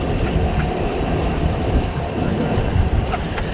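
Wind buffeting the microphone with water slapping against a boat hull, a steady rumbling noise with no distinct events.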